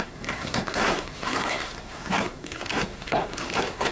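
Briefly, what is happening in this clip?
Foil-lined insulated food delivery backpack being unfolded and handled: irregular crinkling and rustling of the lining and fabric shell, with scattered clicks.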